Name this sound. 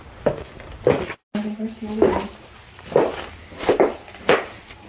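voice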